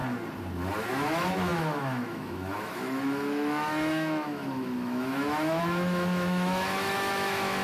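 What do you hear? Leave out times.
Triumph TR4 four-cylinder engine, built for fast road use, running on an engine dyno.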